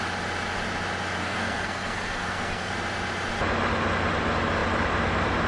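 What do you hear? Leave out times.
Steady rumble and hum of a train, with a few fixed tones over a noise bed.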